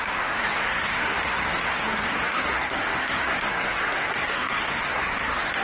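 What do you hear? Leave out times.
Concert audience applauding.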